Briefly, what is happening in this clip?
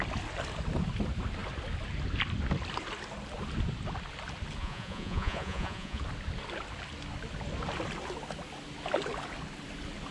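Kayak paddle strokes dipping and splashing in calm river water.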